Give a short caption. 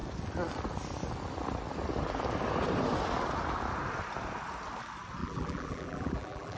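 Wind rushing over the camera microphone of a road bike on the move, with road noise underneath.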